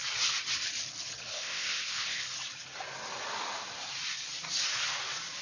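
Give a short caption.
Gritty stone and sand clumps crushed by hand and crumbling into a basin of water: a dense crunching and patter of grit and pebbles showering and splashing into the water.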